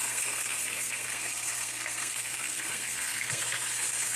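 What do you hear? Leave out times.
Sliced steak and green peppers frying in a skillet: a steady sizzling hiss with a low hum underneath.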